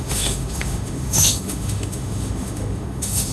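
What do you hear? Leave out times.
Disposable diaper being handled and unfolded, with a few short, faint crinkles and rustles scattered through, over a low steady hum.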